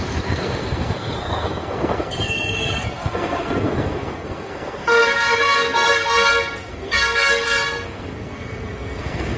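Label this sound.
horn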